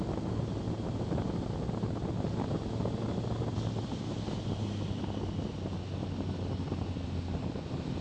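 Wind buffeting the camera microphone at road speed over the steady low hum of a BMW K1300S's inline-four engine.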